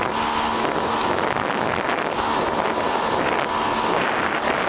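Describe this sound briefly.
A motorboat engine runs steadily under way, its pitch holding even, over a constant rush of wind and water noise.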